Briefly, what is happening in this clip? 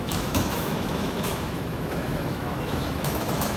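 Steady low rumble and noise of a train running, with a few light clicks and knocks.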